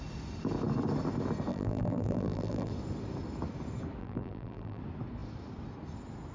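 Aerial fireworks bursting: a loud boom about half a second in and another about a second later, followed by crackling that fades over a few seconds.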